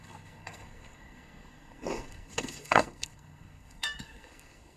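A rustic woven-stick wattle gate being handled and pushed open, with two sudden knocks and rustles of the dry wooden sticks a little past one and a half and two and a half seconds in. A short, high squeak follows about three and a half seconds in.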